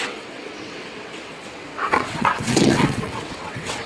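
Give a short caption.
Siberian husky panting in short irregular breaths while playing with a toy in its mouth.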